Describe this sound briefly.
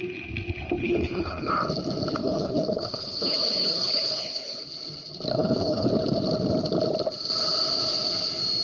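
Scuba breathing heard underwater.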